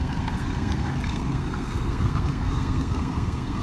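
Semi-truck's diesel engine running at low revs, a steady noise, as the tractor-trailer reverses slowly.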